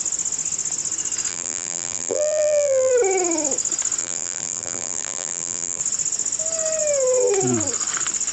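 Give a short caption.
Steady high-pitched drone of forest insects.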